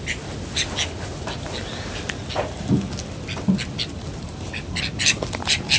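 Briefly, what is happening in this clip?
Soft, scattered scratchy scuffing of a puppy's and ducks' feet on a dirt-and-straw floor.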